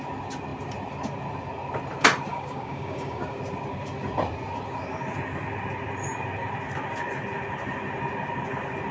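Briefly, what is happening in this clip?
Passenger train running, heard from the back of the train.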